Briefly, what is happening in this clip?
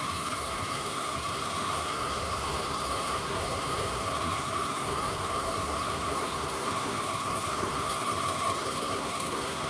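An engine idling steadily, a constant hum with a steady whine over it that does not change.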